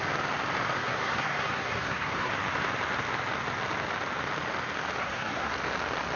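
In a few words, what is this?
rain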